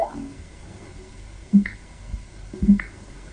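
Samsung Galaxy Note 2 touch sounds: short water-drop blips as the setup screen's next button is tapped. Two sharp blips come about one and a half and two and a half seconds in, after a fainter rising one near the start.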